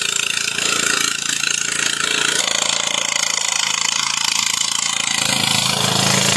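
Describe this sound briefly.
Power weeder's small engine running continuously, its note and loudness shifting several times as it works.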